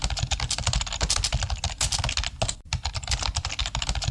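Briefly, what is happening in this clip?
Pen writing on paper, sped up.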